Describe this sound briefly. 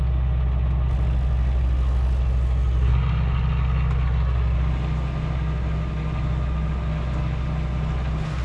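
Sailboat's engine running steadily under way, with water rushing and splashing along the hull.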